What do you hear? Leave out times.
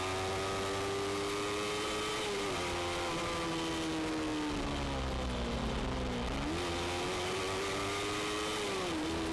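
Yamaha 250 cc motorcycle engine heard from a camera mounted on the bike. A steady hum fades in first.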